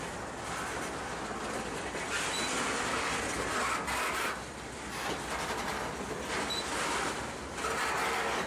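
Loaded freight flatcars rolling past close by: a steady rumble and rattle of steel wheels on the rails, growing louder in stretches every two to three seconds.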